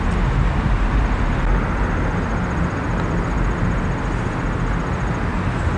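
Steady outdoor background noise: a low rumble with an even hiss over it and no distinct events.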